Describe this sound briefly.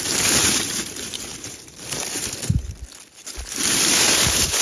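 Dry fallen leaves crinkling and rustling as a hand pushes the leaf litter around beside a log.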